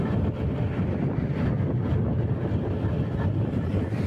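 Steady rumble of riding on a motorcycle along a paved road: engine and road noise with wind buffeting the microphone.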